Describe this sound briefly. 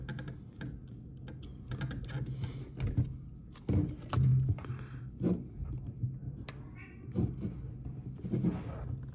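Irregular small clicks and taps as a hex driver turns screws through the corners of a small cooling fan into a plastic 3D-printed printhead mount, with hands handling the plastic parts.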